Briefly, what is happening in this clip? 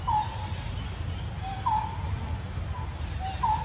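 Forest ambience: a steady high drone of insects.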